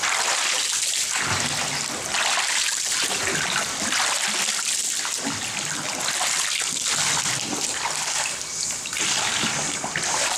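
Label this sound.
pole in water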